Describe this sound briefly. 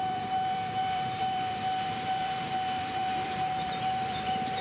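Railway level-crossing warning alarm sounding.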